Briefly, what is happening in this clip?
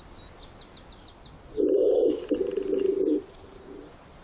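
Laurel pigeon cooing: several low coos.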